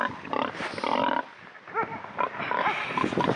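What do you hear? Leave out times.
Pigs, a sow and her piglets, grunting: a string of short calls that bend in pitch.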